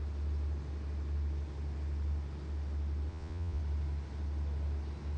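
Diesel engines of a standing passenger train running at idle: a steady low drone.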